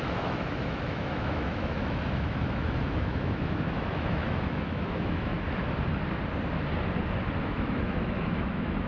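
Jet airliner engines at takeoff thrust: a steady, loud rush of noise with a deep rumble underneath, its hiss slowly dulling toward the end.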